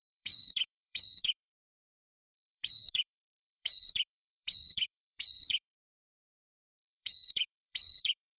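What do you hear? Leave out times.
Male ashy tailorbird calling.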